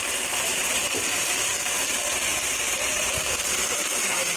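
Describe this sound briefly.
Shrimp sizzling steadily in a hot wok.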